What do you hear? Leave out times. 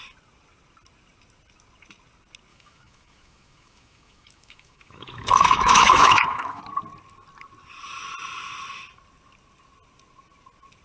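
Scuba diver breathing through a regulator underwater.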